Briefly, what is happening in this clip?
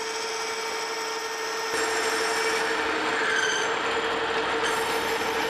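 Metal lathe running with a steady whine while a boring bar cuts the inside of a bronze bushing blank.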